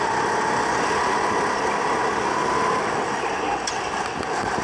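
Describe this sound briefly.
Go-kart engine heard from on board.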